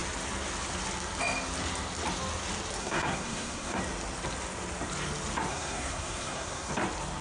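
Chopped tomatoes and onions sizzling in a kadai while a wooden spatula stirs them: a steady frying hiss with about five sharp knocks and scrapes of the spatula against the pan, the loudest about three seconds in.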